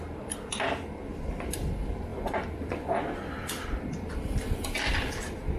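Scattered small clicks and taps of hands handling parts and tools: a hex screwdriver and metal tweezers on a wooden tabletop and a 3D-printed plastic mount against an aluminium extrusion. The sharpest click comes about half a second in.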